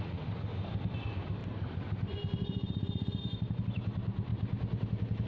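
Street traffic with a motorcycle or scooter engine running close by. Its low rumble turns into a fast, even pulsing from about halfway through, and a brief high steady tone sounds near the middle.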